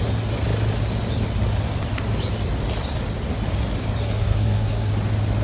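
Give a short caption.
Black cat purring faintly and low while it is stroked, the purr growing stronger and weaker in stretches.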